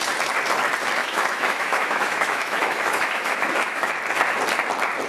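Audience applauding: a dense, steady round of clapping that starts suddenly and dies away near the end.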